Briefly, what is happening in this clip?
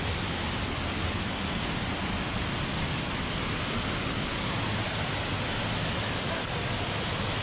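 Steady rush of a waterfall pouring out of a rock chasm into a pool: an even hiss of falling water with a deep rumble underneath.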